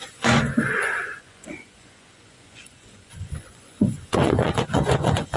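A sharp knock, followed by a short hiss; after a quiet stretch, a quick run of clicks and knocks for about two seconds near the end.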